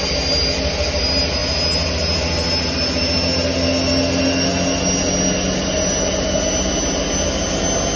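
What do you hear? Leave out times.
Zanussi ZWF16070W1 front-loading washing machine on its spin cycle: a high motor whine climbs slowly as the drum speeds up.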